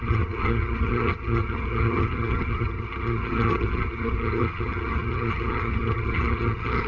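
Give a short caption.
Steady rumbling wind noise on a moving camera's microphone, mixed with the constant drone of car traffic passing alongside.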